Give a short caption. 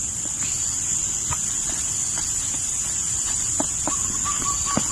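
Steady high drone of insects, with scattered clicks and scrapes of a wooden stick pushing soil over seed holes.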